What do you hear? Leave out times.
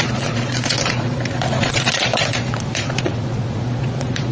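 Cardboard packaging and a thin plastic bag holding a power adapter and cable being handled and crinkled, in bursts.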